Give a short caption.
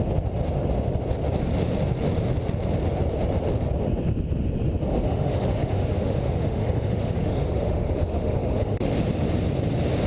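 Steady rushing wind from the airflow over a hang glider in flight, buffeting the wing-mounted camera's microphone.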